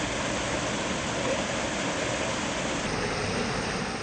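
Small backyard rock waterfall splashing steadily into a pool, fading out just before the end.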